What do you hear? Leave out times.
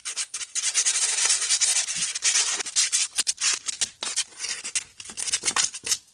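Fine-grit sandpaper rubbing over black shoe leather in short back-and-forth strokes, smoothing down raised fibres on the scuffed surface of a Dr. Martens oxford.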